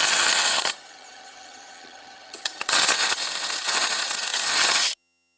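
MIG welding arc from a Titanium Unlimited 200 inverter welder on 120 volts, running 0.035 wire with 75/25 shielding gas, crackling and hissing steadily. The arc breaks off about half a second in and strikes again about two and a half seconds in. The sound cuts off abruptly to silence about four and a half seconds in.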